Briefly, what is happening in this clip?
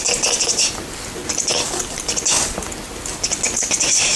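Scratching and scrabbling on a woven cotton rag rug on a tiled floor, in about six short bursts of quick scrapes with brief pauses between them, as a cat paws at the rug.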